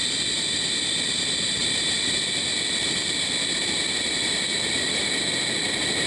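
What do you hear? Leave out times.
Steady rushing roar of air streaming over a high-power rocket's airframe as it climbs, heard from an onboard camera, with a thin high whistle over it.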